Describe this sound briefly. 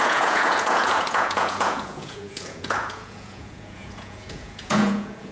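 A small group applauding.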